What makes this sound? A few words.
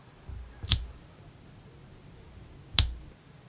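diamond painting tool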